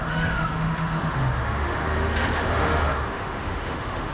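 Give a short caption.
Pickup truck engine running as it tows a loaded boat trailer up a launch ramp.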